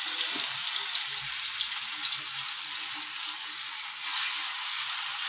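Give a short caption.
Masala-coated fish pieces sizzling in hot oil on a tawa griddle.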